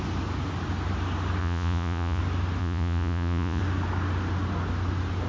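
Steady low rumble under an even hiss: outdoor background noise with no distinct event.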